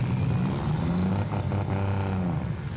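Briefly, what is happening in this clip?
Compact demolition-derby car engines revving hard, their pitch rising and falling again and again as the cars push and manoeuvre.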